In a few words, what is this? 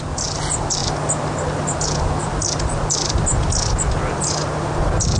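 chirping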